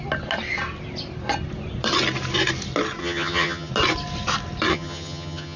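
Metal spatula knocking and scraping against a large metal wok about six times, stirring chopped garlic and chili in hot oil, with the oil sizzling more strongly from about one and a half seconds in.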